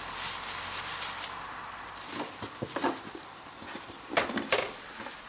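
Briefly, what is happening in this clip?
Packaging being handled during unboxing: plastic wrap and cardboard rustling.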